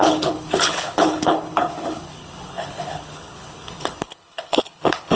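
Wooden spoon stirring peanuts, dals and dried red chillies roasting in oil in a steel kadai: a run of sharp taps and scrapes in the first two seconds, then quiet frying with a few single clicks near the end.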